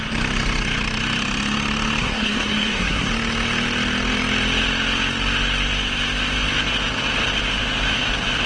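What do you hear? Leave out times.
Racing kart engine, its carburettor restricted by a black slide, heard from on board: the engine revs rise on the straights and fall back through the corners.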